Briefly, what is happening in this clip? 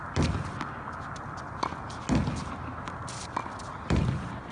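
Tennis ball rallied against a practice wall: a short, sharp pock of the racket striking the ball.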